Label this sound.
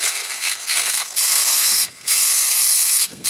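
aerosol spray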